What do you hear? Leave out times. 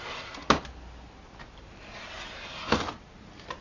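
A knife blade drawn in a few scraping passes along a steel ruler, cutting PVC foam board. Between the passes the ruler and tools knock and clatter on the workbench.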